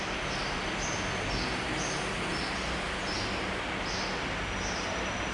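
Steady background noise with a short high chirp repeating about twice a second, alternating between two pitches. A single sharp slap near the end stands out as the loudest sound.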